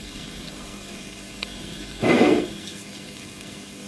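A faint tick, then a short scrape about half a second long a little past halfway: the steel lathe tool and rusty steel disc being shifted on the milling machine table.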